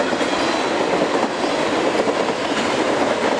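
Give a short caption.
Freight train cars passing at speed close by: a steady, loud clatter of steel wheels on the rails, with a clickety-clack over the rail joints.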